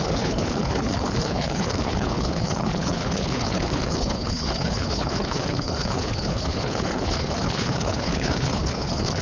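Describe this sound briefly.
A vehicle driving along at a steady pace: even road and engine noise with no change throughout.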